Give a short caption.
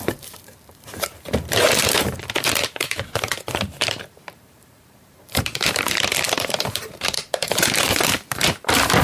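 Metallized anti-static bag crinkling as hands handle it and lift it out of a cardboard box, in bursts.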